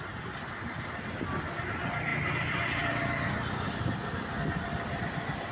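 Road traffic: a motor vehicle passing by, its noise swelling to a peak about three seconds in and then fading.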